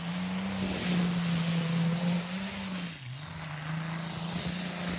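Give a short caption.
Modified pulling tractor's engine running flat out as it drags the weight sled down the track.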